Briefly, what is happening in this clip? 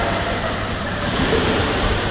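Swimmers splashing and players and spectators shouting in an indoor swimming pool hall: a steady, even din of water and voices.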